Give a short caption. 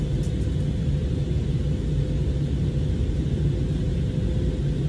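Steady in-flight cabin noise of an Airbus A321neo during descent, heard from a window seat near the rear. It is a loud, even low rumble of engines and airflow with a steady hum running through it.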